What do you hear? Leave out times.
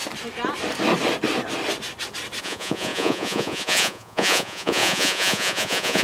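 Hand sanding along the freshly cut edge of a plastic car bumper cover, quick repeated rubbing strokes.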